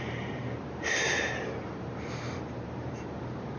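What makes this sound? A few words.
breathing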